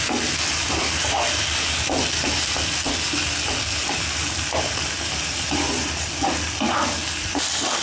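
Spatula stirring and scraping a mashed eggplant, tomato and onion bharta in a non-stick pan, over a steady frying sizzle. Irregular scrapes and taps of the spatula against the pan come every half second or so as the mash cooks through in its last two minutes.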